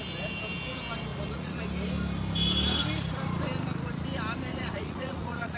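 Men talking over the low rumble of a passing motor vehicle, which swells and is loudest about three seconds in, with a brief high-pitched tone at the same moment.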